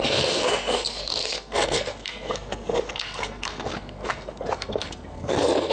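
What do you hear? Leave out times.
Close-miked eating sounds: a metal knife scraping marrow out of a cooked beef bone, and the soft marrow eaten off the blade with wet mouth sounds and chewing.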